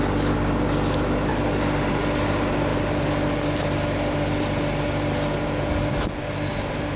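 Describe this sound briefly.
A motor running steadily with a constant, even drone.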